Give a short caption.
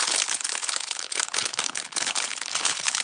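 Plastic snack bag of Knoppers Minis wafers crinkling as fingers squeeze and rub it. The crinkling comes in long bursts with short pauses between them.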